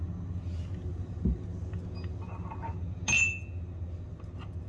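A steel spoon clinks once sharply against cookware a little over three seconds in, ringing briefly, with a duller knock about one and a half seconds in and a few faint light taps between.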